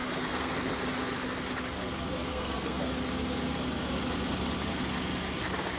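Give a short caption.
Heavy diesel construction machinery, a tracked excavator and a concrete mixer truck, running steadily with a constant engine drone, under the chatter of a crowd of many people talking at once.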